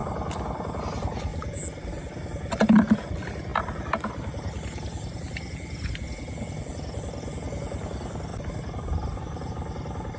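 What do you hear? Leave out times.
Night chorus of insects and frogs over a flooded rice paddy, steady with fast high-pitched pulsing. A few sharp knocks and splashes of water break in.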